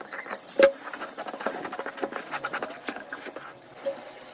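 Hands working a burlap-covered cardboard box: light scratching and rubbing of fabric and cardboard with small clicks, and one sharper click about a second in.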